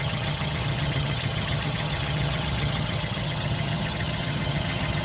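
Four-cylinder petrol car engine idling steadily with the hood open, running smoothly with no sign of a fault after its PCV valve was cleaned.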